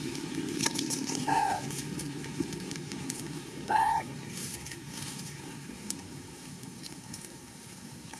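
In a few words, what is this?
monkey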